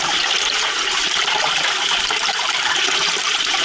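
Water pouring steadily from a PVC inlet pipe into a homemade hydrocyclone made from an old Weber barbecue bowl, splashing and swirling in the bowl.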